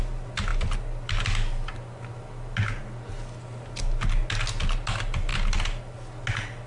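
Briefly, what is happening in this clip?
Typing on a computer keyboard: bursts of quick keystrokes with short pauses between them.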